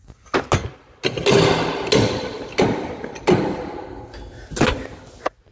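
A string of sharp knocks and clunks, several about two-thirds of a second apart, each with a short echo, then two more near the end.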